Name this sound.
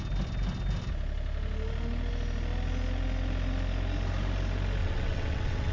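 crawler engine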